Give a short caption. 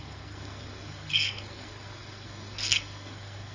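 The back of a craft-knife blade drawn along thin strips of plastic drinking straw to curl them into leaves.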